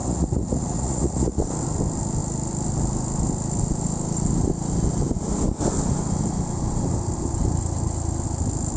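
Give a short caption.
Honda Win 100 motorcycle's single-cylinder four-stroke engine running steadily while being ridden, under a constant rush of road noise.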